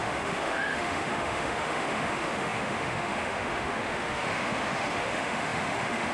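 Small Black Sea waves breaking and washing up on a sandy beach: a steady surf noise with no single crash standing out.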